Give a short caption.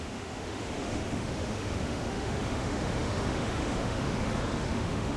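Sea surf breaking on a beach.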